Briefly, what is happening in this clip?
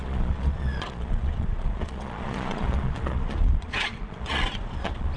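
Work on a tiled roof while a plastic dome skylight is removed: scattered knocks, clicks and a couple of short scrapes from tools and the dome frame, over a loud steady low rumble like wind on the microphone.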